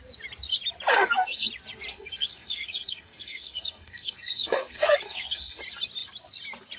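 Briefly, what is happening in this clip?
Grey francolin chicks cheeping in a constant high-pitched chatter, broken by louder short clucking calls from time to time.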